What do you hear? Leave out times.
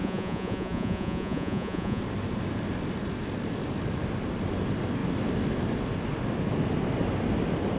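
Steady wind rush over the camera microphone mixed with the engine and road noise of a Honda CB 250F Twister motorcycle cruising at about 100 km/h.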